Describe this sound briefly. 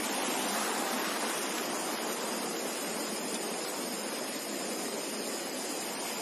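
Steady rush of white water cascading over boulders in a small waterfall.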